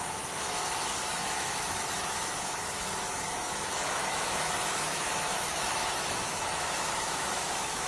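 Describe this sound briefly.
Automatic metal-polishing machine running, its polishing wheel and motors giving a steady whirring noise with a faint hum, unchanging throughout.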